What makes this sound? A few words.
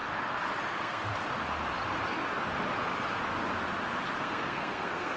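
stream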